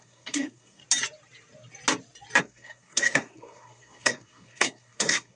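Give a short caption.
A spatula knocking and scraping against a metal frying pan while stirring chunks of squash.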